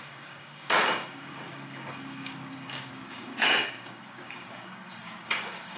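Two sharp clinking knocks about two and a half seconds apart: a glass bottle knocked against the table among the glassware, each knock ringing briefly, over a faint steady low hum.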